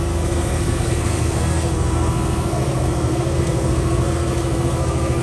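Truck engine running steadily while driving, an even low engine sound with no change in pitch.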